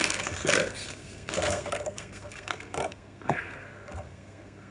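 A thin clear plastic parts bag crinkling in the hands. Then a few light clicks and taps of small Lego minifigure pieces on a tabletop, spaced out and fading to near quiet.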